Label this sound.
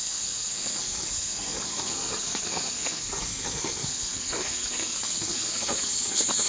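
cicadas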